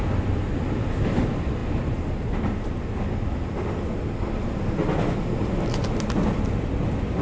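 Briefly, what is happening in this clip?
Kobe Municipal Subway Seishin-Yamate Line train running between stations, heard from inside the car: a steady low rumble of wheels on rail.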